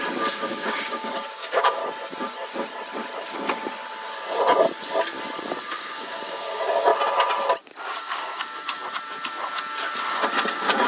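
Harbor Freight pressure washer spraying, its jet hissing and splashing against the wet steel floor and walls of an offset smoker's cook chamber, with a steady whine under the spray. The sound breaks off for a moment about seven and a half seconds in.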